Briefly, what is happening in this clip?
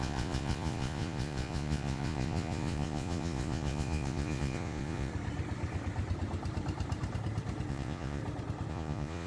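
Công nông farm truck's single-cylinder diesel engine running steadily with a chugging beat as the loaded truck drives along.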